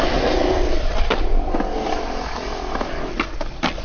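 Skateboard wheels rolling over smooth new concrete as the rider pushes, making a steady rolling rumble. Sharp clacks from the board come right at the start, about a second in, and a few more near the end.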